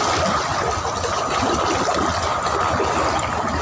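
Shallow seawater trickling and lapping among shoreline rocks, a steady wash with small splashes.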